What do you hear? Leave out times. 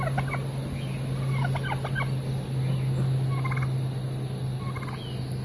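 Domestic tom turkey gobbling over and over as it struts with its tail fanned.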